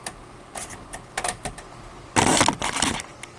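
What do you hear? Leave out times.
Close handling noise: a series of sharp clicks and knocks.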